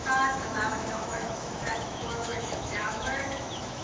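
Hoofbeats of a chestnut horse trotting on the dirt footing of an arena, with a voice talking in the background now and then.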